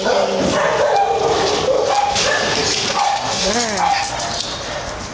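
Many kennelled shelter dogs barking and yelping at once, a continuous din, with one rising-and-falling call about three and a half seconds in.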